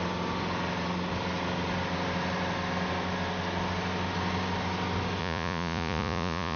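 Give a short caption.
Yanmar FX24CZ boat's inboard diesel engine running steadily underway at about 3,000 rpm, an even drone over the rush of the wake and wind.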